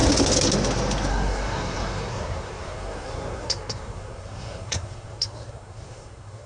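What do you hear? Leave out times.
Homing pigeons cooing in their loft.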